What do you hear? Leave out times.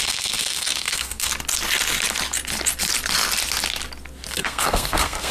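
Plastic packaging crinkling and tearing as a vacuum-sealed slab of raw pork is pulled out of its pouch.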